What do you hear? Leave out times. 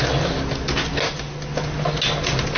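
Electric sewing machine running fast and steadily, sewing a row of long gathering stitches.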